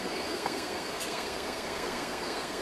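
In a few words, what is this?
stream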